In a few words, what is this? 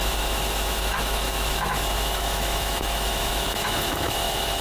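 floppy drive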